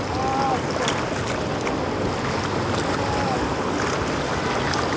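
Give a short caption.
Surf washing against the rock jetty and wind on the microphone, under the running of outboard motors on boats in the inlet.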